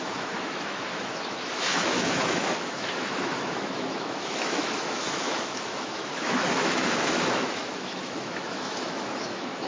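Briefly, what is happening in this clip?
Surf on a shore.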